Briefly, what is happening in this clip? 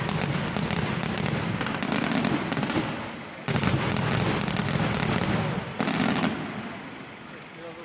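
Aerial firework shells bursting in a pyrotechnic display.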